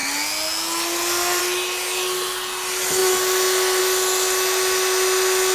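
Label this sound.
rotary tool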